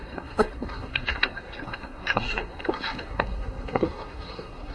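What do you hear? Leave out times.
Bicycle jolting over a rough surface.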